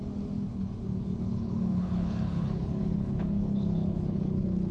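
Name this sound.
motorcycle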